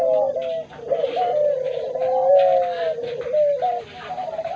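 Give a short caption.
Several Barbary doves (ringneck doves) cooing without a break, their coos overlapping one another.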